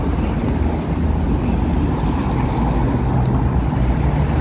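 Steady low rumble of city street noise from traffic, with no distinct events.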